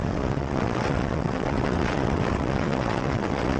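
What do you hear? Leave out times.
Steady wind rush on the microphone of a sport motorcycle at cruising speed, with the bike's engine running underneath.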